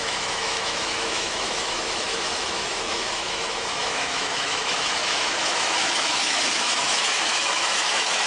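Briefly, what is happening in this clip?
Mercedes Sprinter 2.7 five-cylinder diesel engine running steadily.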